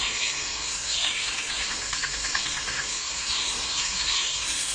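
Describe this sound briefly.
Jungle nature ambience: frogs and birds calling over a steady high insect drone.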